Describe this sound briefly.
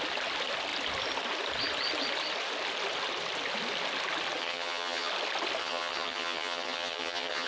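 Steady rushing of flowing water, like a stream.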